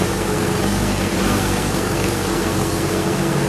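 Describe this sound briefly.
Ford Fusion sedan starting: a short burst from the starter.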